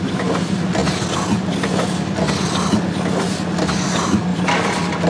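Heavy geared machinery running: a steady low hum with irregular clanks and rattles from the gearing.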